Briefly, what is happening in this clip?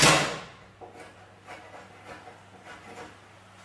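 Kitchen knife chopping mushrooms on a wooden cutting board.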